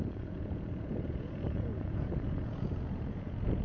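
Wind buffeting the phone's microphone on an open boat deck, a low, uneven rumble that swells and dips.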